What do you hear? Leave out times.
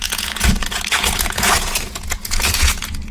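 Foil wrapper of a Panini Chronicles football card pack crinkling as it is opened and pulled off the cards.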